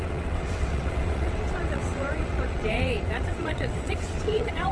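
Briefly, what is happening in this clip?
Steady low machine rumble from a candy factory floor, with the chatter of many other people's voices over it.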